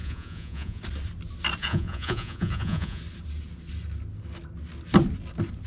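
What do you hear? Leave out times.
Irregular knocking, rubbing and scraping from hand work, with two sharper knocks, over a steady low hum.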